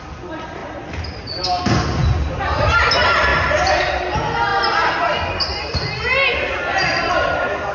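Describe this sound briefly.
Volleyball rally in a gymnasium: a few sharp smacks of the ball being hit, amid players calling and shouting, all echoing in the hall.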